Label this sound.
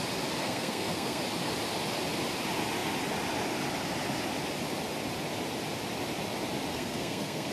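waterfall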